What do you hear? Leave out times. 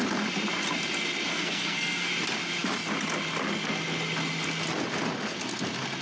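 Rear-loader garbage truck running at the curb while its crew empty plastic garbage toters into the hopper by hand. The engine and packer hydraulics run throughout, under repeated sharp knocks and bangs of carts and lids against the hopper.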